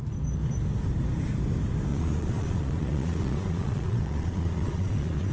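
Slow road traffic passing close by: motor scooters and a small box truck crawling over a railway level crossing, a steady low engine hum.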